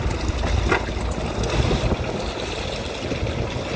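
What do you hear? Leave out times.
Wind buffeting the microphone with a low rumble, over water splashing and lapping against the hull of a small boat.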